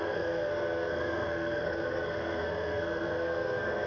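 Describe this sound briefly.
Cessna 172's piston engine and propeller running at a steady, unchanging power during the climb after takeoff, heard inside the cabin.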